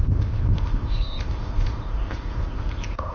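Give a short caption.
Footsteps at walking pace on a concrete footpath.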